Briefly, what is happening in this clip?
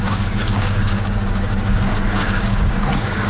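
Gloved hands rubbing and squeezing wet soaked sticky rice in a stainless steel bowl, grinding the grains against a lump of alum: a continuous irregular gritty, crackly scratching. This is the alum polishing step that whitens the grains. A steady low hum runs underneath.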